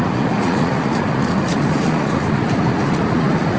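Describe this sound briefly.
Steady in-cabin running noise of an N700-series Shinkansen car: an even low rumble from the train in motion, with a few faint light ticks.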